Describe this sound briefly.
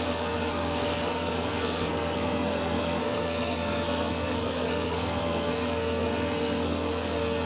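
Genie S45 telescopic boom lift running its hydraulics as the boom moves: a steady motor-and-pump whine over a low hum, the pitch wavering briefly a few times as the load on the pump shifts.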